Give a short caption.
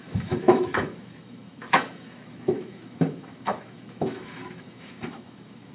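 Irregular knocks and clunks of prosthetic legs and a hand on a wall handrail as a man with prosthetic legs pushes himself up off the floor.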